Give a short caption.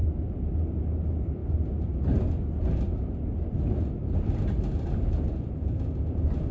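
Bus on the move, heard from inside: a steady low rumble of drivetrain and road, with frequent short rattles and creaks from the bodywork.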